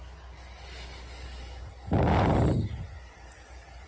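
A short, loud burst of rumbling noise, under a second long, about two seconds in, over a faint low steady hum.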